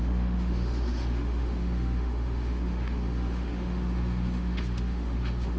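A steady low hum runs throughout, with a few faint light clicks in the second half.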